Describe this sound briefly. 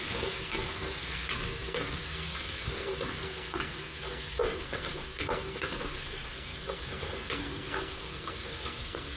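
Sliced carrots and mushrooms sizzling steadily in hot oil as they are stir-fried in a stainless steel pot, with frequent irregular sharp clicks of a wooden utensil knocking against the pot.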